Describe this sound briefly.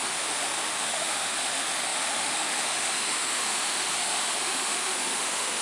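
MAN TGS 40.440 heavy truck hauling a lowbed trailer loaded with a crawler crane, moving slowly past close by. Its diesel engine runs steadily under the heavy load, making an even, broad noise.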